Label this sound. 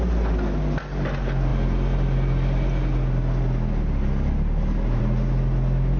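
wine press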